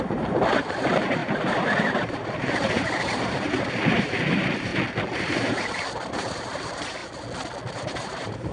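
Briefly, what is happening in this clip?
Wind buffeting the microphone and road noise from a moving vehicle, as a steady rushing noise, with faint indistinct voices under it.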